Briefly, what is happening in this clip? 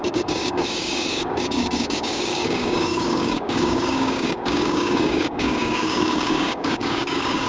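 Wood lathe running while a gouge cuts into the spinning wood blank: a steady scraping hiss over the lathe's motor hum, broken by many short gaps.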